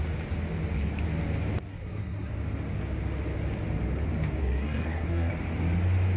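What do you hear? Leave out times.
A vehicle engine running steadily as it drives.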